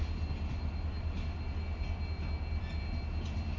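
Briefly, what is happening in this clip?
Indian Railways LHB passenger coaches rolling past on the rails.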